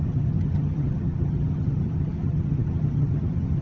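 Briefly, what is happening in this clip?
Steady rumble and hiss of a Boeing 787-9 airliner's cabin in cruise flight, from engine and airflow noise.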